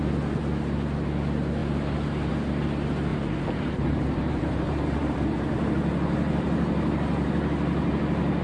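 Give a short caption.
Steady drone of a training ship's engines and machinery heard on deck: a constant low hum under a broad rushing noise that holds level throughout.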